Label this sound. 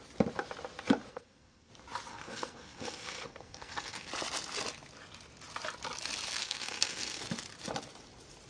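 plastic bag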